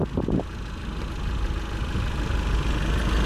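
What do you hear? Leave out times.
A vehicle engine idling with a steady low rumble.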